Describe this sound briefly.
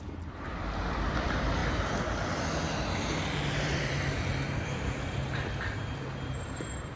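Road traffic passing close by.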